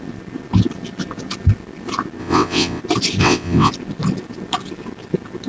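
Football trading cards handled and slid against one another as they are sorted by hand: faint, scattered soft clicks and rustles, with a couple of sharper snaps about two and a half and three and a half seconds in.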